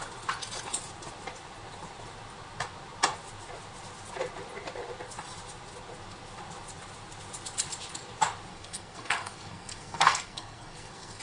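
Small objects handled on a workbench: a plastic mini vice and a marker set down and fiddled with on a glass plate, giving irregular light clicks and taps, the sharpest about ten seconds in.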